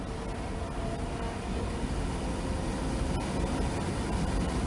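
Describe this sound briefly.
Cabin sound of a Tesla Model 3 electric car accelerating hard at full throttle: wind and tyre noise growing steadily louder as speed climbs from about 50 to 120 mph, with a faint electric motor whine slowly rising in pitch.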